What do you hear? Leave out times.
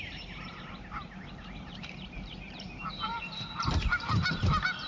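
Birds calling repeatedly, many short falling calls one after another, with a goose-like honking quality.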